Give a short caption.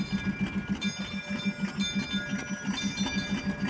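A 1943 Plymouth switcher locomotive's engine runs steadily and grows louder as it rolls up to a road crossing.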